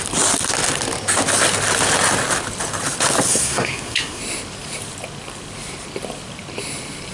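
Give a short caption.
Nacho Cheese Doritos tortilla chips crunched and chewed close to the microphone. Scattered sharp crunches come first.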